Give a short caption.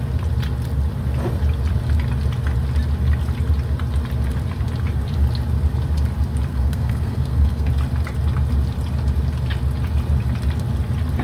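Tempura deep-frying in hot oil: a steady sizzle with many scattered crackles, over a steady low hum.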